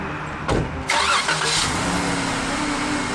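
Jeep Wrangler engine idling steadily. About half a second in there is a single sharp bang, the driver's door being shut, followed by a brief clatter.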